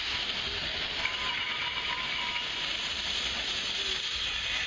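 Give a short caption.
A 1916 Erie Type B steam shovel working, with a steady, loud hiss of escaping steam over a low rumble as it digs and hoists a dipper of earth.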